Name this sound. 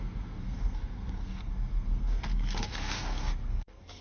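packaging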